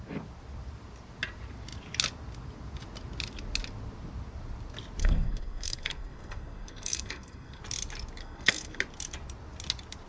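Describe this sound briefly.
Scattered small clicks and metallic clinks of hand tools and engine parts being handled over the top of a car engine, with a few dull knocks.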